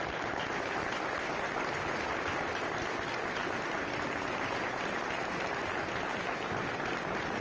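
Large audience and standing graduates applauding: dense, steady clapping throughout.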